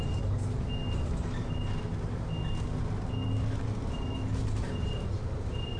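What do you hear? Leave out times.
Inside a moving city bus: the engine's steady low drone.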